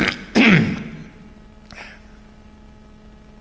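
A man coughing twice in quick succession from a dry throat, the second cough louder and trailing off with a falling voice.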